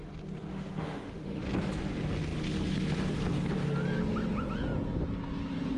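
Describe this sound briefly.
Motorboat engines running at speed, with rushing water and wind buffeting the microphone.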